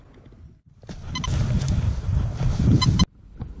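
Quest Pro metal detector sounding two brief target tones about a second and a half apart, signalling a buried metal target, over a rough rustling noise. The sound starts and stops abruptly around them.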